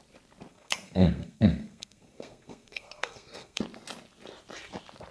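Close-up chewing and biting of a soft shrimp and fish taco, with wet mouth clicks and smacks scattered throughout. About a second in come two short hummed sounds from the eater, the loudest part.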